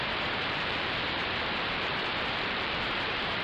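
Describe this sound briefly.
Loud, steady rushing noise overloading the lighter spy camera's tiny microphone while the camera is up in the air.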